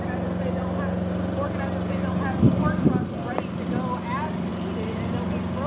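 Steady low hum of idling diesel semi-trucks, with a couple of thumps about halfway through.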